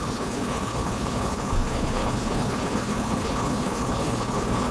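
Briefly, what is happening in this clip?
Doosan DNM 5700L machining centre cutting titanium with a 1/2-inch carbide end mill on a finishing pass, under flood coolant: a steady hiss of spraying coolant with a faint steady whine from the spindle and cut.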